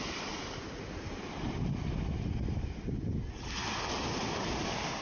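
Small waves breaking on a sandy beach and washing up the shore, with a louder hiss of surf running up the sand from about four seconds in. Wind rumbles on the microphone underneath.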